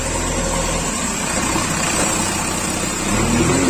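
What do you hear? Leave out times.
JCB backhoe loader's diesel engine running as the machine drives along.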